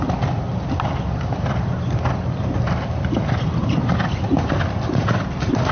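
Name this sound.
horse hooves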